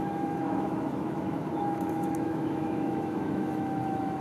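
Electric tram running along street track, heard from inside: a steady whine from the drive over an even rolling rumble.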